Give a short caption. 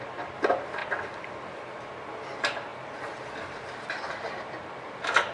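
Light, scattered clicks and taps of a small metal screw clamp being fitted and tightened by hand onto an aluminium spar and angle.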